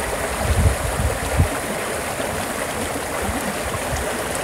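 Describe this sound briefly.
Shallow, rocky creek flowing and trickling over stones in a steady rush of water, with occasional low rumbles.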